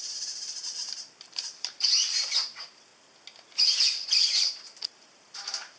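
Servo motors of a 3D-printed robot arm whining in a series of short, high-pitched bursts that rise and fall in pitch as the arm lifts a tennis ball in its claw and swings it back over the tracked base.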